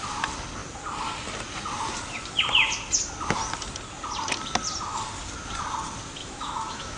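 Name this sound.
bird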